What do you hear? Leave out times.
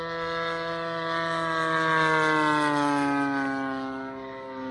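The single-cylinder two-stroke DLE 20cc gas engine of a radio-controlled RV-8 plane runs at high throttle in flight.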